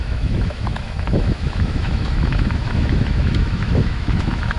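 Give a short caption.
Wind buffeting the microphone of a mountain biker's camera while riding, a steady low rumble with scattered clicks and knocks from the bike on the trail.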